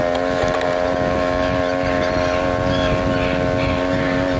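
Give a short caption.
Small electric motor of a radio-controlled model boat running with a thin, steady whine.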